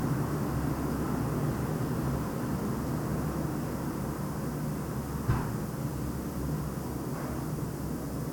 Soundscapes > Urban
Volgograd.Wind13.12.2025
Strong wind recorded inside the yard with Zoom H5Studio
ambience, field-recording, wind